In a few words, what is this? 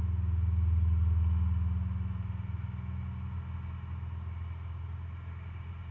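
vehicle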